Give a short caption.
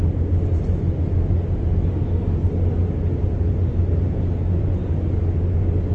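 Steady low rumble aboard a docked cruise ship, with no distinct knocks or calls.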